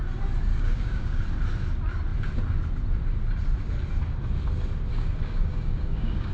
At the entrance to the hypermarket, Traffic sound, Footsteps
Taoyuan City, Zhongli District, 中華路一段450號, 21 April 2018, ~18:00